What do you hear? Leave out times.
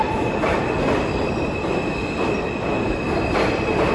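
An Alstom R160A-2 New York subway train on the R line approaches through the tunnel and pulls into the station. There is a steady high wheel squeal over a heavy rumble.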